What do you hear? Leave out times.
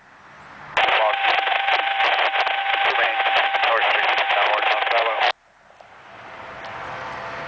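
Railroad scanner radio transmission.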